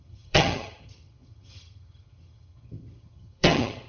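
Rattan sword striking a padded pell post twice, about three seconds apart, each hit a sharp crack with a short ringing tail.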